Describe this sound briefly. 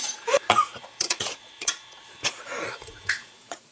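A man coughing, gagging and spluttering in short, irregular bursts, choking on a mouthful of dry ground cinnamon.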